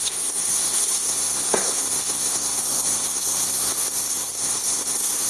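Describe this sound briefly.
Broccoli, pear and long beans stir-frying in hot olive oil in a frying pan, a steady sizzle as the pan is tossed.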